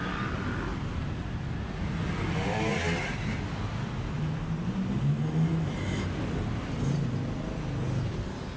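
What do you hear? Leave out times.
Busy city street traffic: vehicle engines passing one after another, revving up and down over a steady traffic din.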